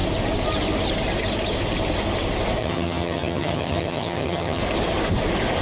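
Flock of Eurasian tree sparrows chirping and twittering, many short high calls overlapping, over a steady low background rumble. A brief dull thump about five seconds in.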